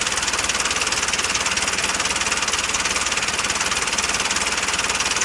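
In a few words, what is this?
tractor engine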